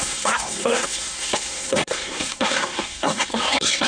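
A metal spoon stirring thick pancake batter in a large aluminium pot, with irregular scrapes and knocks against the pot.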